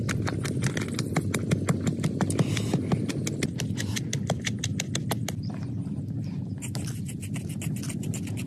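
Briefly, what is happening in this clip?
Wooden pestle pounding red chillies and garlic in a wooden mortar.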